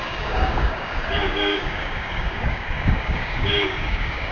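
Two short vehicle horn toots about two seconds apart, over wind buffeting the microphone.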